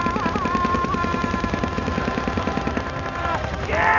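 Airsoft gun firing on full auto, a fast even rattle of shots, over the high steady whine of an RC aircraft's electric motors. The whine stops about three and a half seconds in, and a short, louder rush of noise follows near the end.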